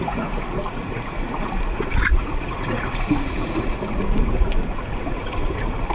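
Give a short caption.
Underwater ambience picked up by a camera in the sea.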